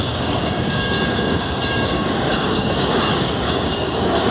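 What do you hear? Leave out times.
Freight train's diesel locomotive horn sounding the grade-crossing signal: two long blasts, one short, one long, over the engine's rumble. After the last blast the freight cars roll past with a steady rumble and rattle of wheels on the rails.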